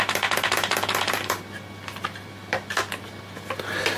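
A clamp being handled and set on a wooden joint: a quick run of small, sharp clicks for about a second and a half, then a few scattered clicks.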